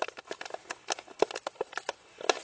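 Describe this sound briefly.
Dogo Argentino dogs play-fighting.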